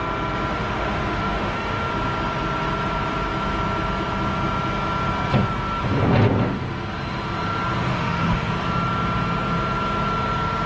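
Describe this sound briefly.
Machinery running steadily, a drone with several constant whining tones.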